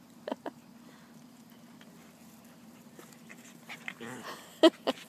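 Eight-week-old puppies whimpering softly close to the phone, with a few sharp knocks as they mouth at it. There are two light clicks about half a second in, then a quiet stretch, then whimpers and knocks near the end, the loudest knock about four and a half seconds in.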